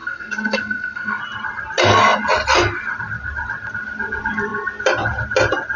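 Metal spatula clattering and scraping against a flat frying pan and a plate as toasted pav buns are lifted off. There is a loud clatter about two seconds in and two sharp clicks near the end, over a faint steady high whine.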